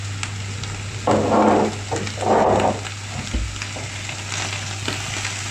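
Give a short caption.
Sliced potatoes and ham frying in a pan, a steady sizzle.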